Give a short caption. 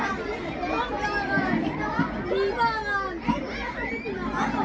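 A crowd of spectators talking and calling out over one another, with many high children's voices shouting and chattering.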